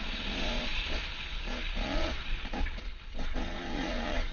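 Motocross dirt bike engine being ridden hard, its pitch climbing through gear changes, briefly dropping as the throttle is shut about three seconds in, then climbing again. Wind noise rushes over the helmet-camera microphone.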